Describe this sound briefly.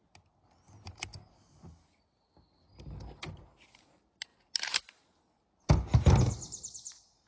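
Rounds of .45 ACP being pressed one by one into a SAR K2-45 pistol magazine: a series of small metallic clicks and knocks.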